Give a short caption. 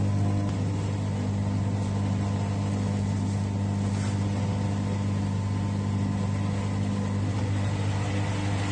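1994 Bompani BO27027 front-loading washer-dryer running a wash, its drum tumbling laundry in water over a steady low motor hum.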